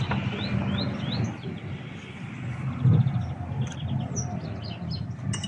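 Small birds chirping: a few short rising chirps, over a low steady background rumble, with a soft thump about three seconds in.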